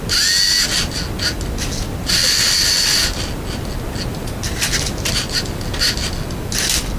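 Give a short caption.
LEGO Mindstorms NXT Rubik's cube solving robot at work.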